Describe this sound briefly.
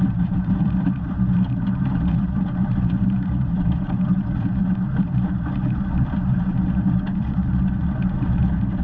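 Steady loud rumble of a 15-inch gauge steam locomotive and its train running along the line, heard close up from the cab side.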